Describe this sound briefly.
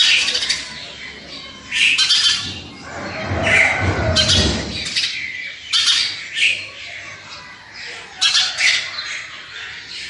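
Small birds chirping.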